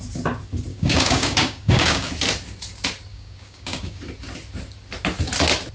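Two kittens playing and climbing: scattered scuffs, rustles and light knocks, with one louder thump a little over one and a half seconds in.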